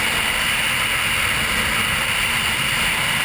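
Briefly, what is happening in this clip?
Offshore powerboat running at speed through choppy water: a loud, steady rush of engine noise mixed with wind and water, unbroken throughout.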